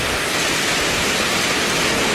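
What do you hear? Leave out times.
Heavy rain falling steadily: a dense, even hiss with no breaks.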